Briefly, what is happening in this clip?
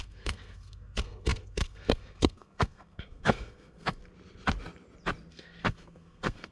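Sharpened wooden sticks stabbing into dry, stony soil to dig a hole.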